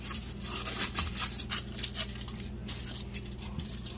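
Aluminium foil crackling and crinkling in a run of small irregular clicks as a glass lid is pressed down onto a foil-sealed pot, over a low steady hum.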